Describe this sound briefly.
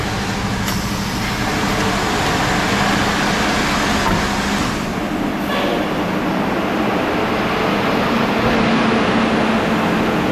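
Semi truck's diesel engine running with a steady drone and road-type rumble.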